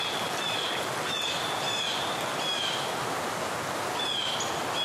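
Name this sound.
bird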